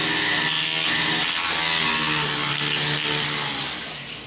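Handheld rotary tool with a polishing bit running against a silver spoon: a steady motor whine with a rubbing hiss as the bit works the metal. It dies away over the last second or so.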